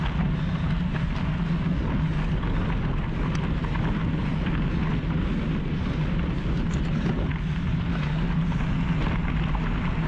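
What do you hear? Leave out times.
Wind buffeting a mountain bike rider's onboard camera microphone, a loud steady rumble. Over it runs a constant clatter of rattles and clicks from the bike jolting over rough trail.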